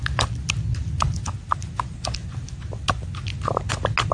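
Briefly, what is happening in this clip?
Irregular sharp clicks and taps of hand food preparation with utensils and containers, with brief scraping rustles a few times, over a low steady rumble.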